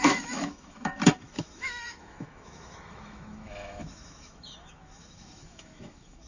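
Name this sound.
goat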